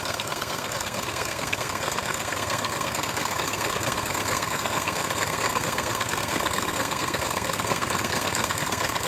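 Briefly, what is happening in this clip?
A 5-inch gauge live-steam model of an NSWGR C36 locomotive running fast on blocks with its driving wheels spinning free: a steady stream of rapid exhaust beats and hiss mixed with the clatter of the rods and valve gear.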